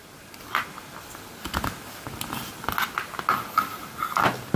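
Small plastic clicks and taps as the ammunition belt of a vintage Action Man M60 toy machine gun is handled against the gun and put down on the table; irregular, with a handful of sharper clicks in the second half.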